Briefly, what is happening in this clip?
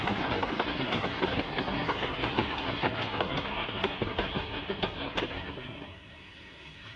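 Train of wooden passenger carriages rolling past close by, wheels clicking over the rail joints.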